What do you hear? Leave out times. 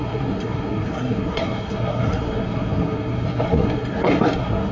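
A metal spoon clicking now and then against a bowl while eating.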